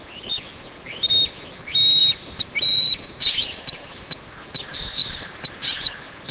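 Western scrub-jays giving a string of short, harsh scolding calls at a perched red-tailed hawk, mobbing it. From about four seconds in, a steady run of short high ticks, two or three a second, goes on beneath the calls.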